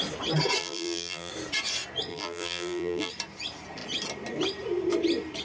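Spoon and plate clinking and scraping on a steel eating plate during a meal of noodles, with a few short, low cooing sounds in between.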